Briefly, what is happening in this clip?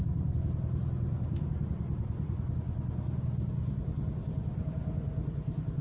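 Helicopter passing low overhead: a steady low throb of rotor beats that slowly fades.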